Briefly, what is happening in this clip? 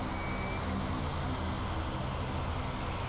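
Twin turboprop engines and propellers of a De Havilland Dash 8 Q400 running at taxi power: a steady drone with several low humming tones.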